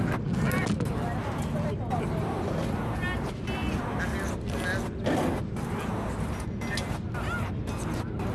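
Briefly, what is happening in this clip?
Ballpark ambience: scattered, faint voices of players and spectators over a steady background, broken by a few sharp pops.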